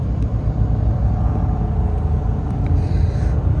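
A steady low rumble of running engines, with a faint hum above it.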